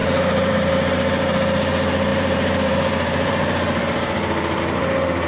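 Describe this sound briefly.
Excavator's diesel engine running steadily while the arm works.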